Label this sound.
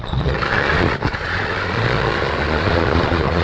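aircraft engine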